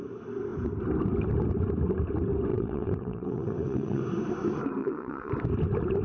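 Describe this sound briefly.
Scuba diver's breathing through a regulator, heard underwater.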